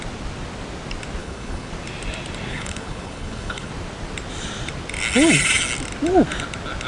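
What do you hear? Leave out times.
Spinning reel being cranked in short spells, its gears and pawl clicking faintly as line is wound in against a hooked fish.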